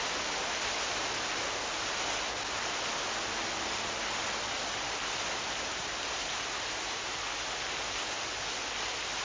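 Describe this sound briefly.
A steady, even hiss with no pitch or rhythm.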